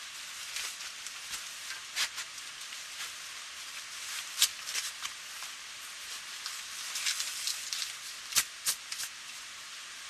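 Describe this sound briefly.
Steady hiss with frequent sharp crackles and snaps.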